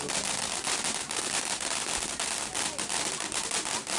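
Ground fountain firework spraying sparks with a rapid, dense crackling: many sharp pops a second, without a break.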